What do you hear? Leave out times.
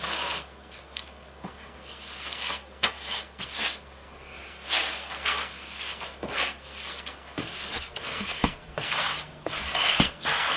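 Rubber grout float scraping back and forth over freshly set tiles, working grout down into the joints: a long run of irregular rubbing strokes. A faint steady low hum sits underneath.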